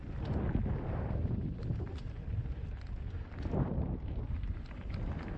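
Wind rushing over an action camera's microphone on a mountain bike riding fast down a dirt trail, with a heavy low rumble that swells about three and a half seconds in. Tyres on the dirt and the bike's parts add many small clicks and rattles.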